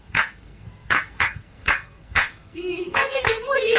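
A run of sharp hand claps, roughly one every half second. Voices singing join about three seconds in.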